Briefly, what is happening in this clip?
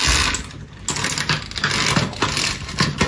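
Light clicks and taps of small objects being handled.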